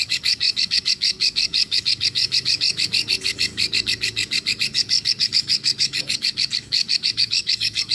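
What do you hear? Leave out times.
Female plain prinia (prenjak sawah) giving its long 'ngekrek' call: a fast, even run of sharp clicks, kept up without a break, the chatter keepers play to draw a male to sing.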